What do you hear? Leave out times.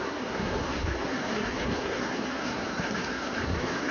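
Shallow rocky stream running steadily over and between boulders, a continuous even sound of flowing water.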